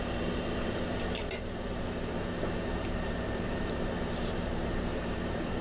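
Stand mixer motor running steadily, its wire whisk beating cooked-flour frosting as butter is whipped in, with a short cluster of sharp clicks about a second in.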